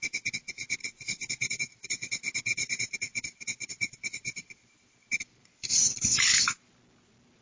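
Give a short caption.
Pencil shading on paper.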